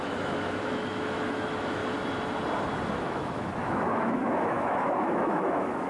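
Turbofan jet aircraft in low flight: a steady rushing engine and air noise that grows louder about four seconds in.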